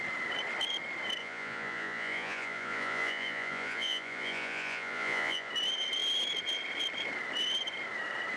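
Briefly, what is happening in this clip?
Rushing wind on a hang glider in flight.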